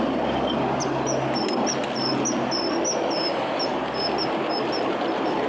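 Common kingfisher giving a series of short, high-pitched piping calls, about two to three a second, over a steady low background rumble.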